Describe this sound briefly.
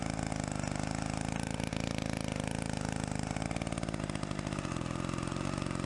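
Druzhba-4 Elektron single-cylinder two-stroke chainsaw running while sawing into a tree stump.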